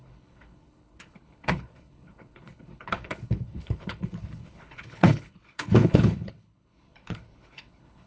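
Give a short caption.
Irregular metal clanks, clicks and knocks as a heavy PC power supply unit is worked loose and lifted out of a steel computer chassis.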